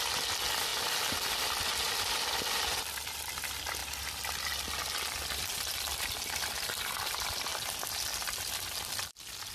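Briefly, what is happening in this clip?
Whole marinated quail deep-frying in hot wood-pressed groundnut oil in an iron kadai, the oil sizzling and bubbling.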